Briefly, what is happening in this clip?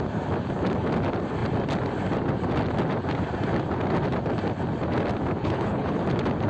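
Steady wind buffeting the microphone over the running noise of an Indian Railways express train at speed, heard from on board.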